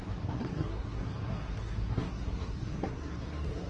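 Steady outdoor background noise: a low rumble under an even hiss, with faint voices in the background.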